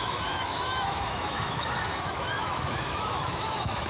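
Indoor volleyball play: athletic shoes squeaking in short chirps on the court over a steady background of voices in a large hall, with one sharp thump near the end.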